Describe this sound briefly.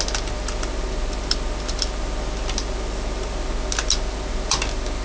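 Scattered, irregular computer keyboard and mouse clicks, about a dozen, over a steady low electrical hum.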